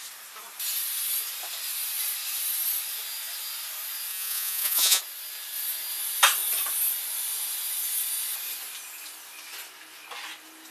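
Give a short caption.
Wooden parts handled, rubbed and knocked against a wooden workbench during assembly.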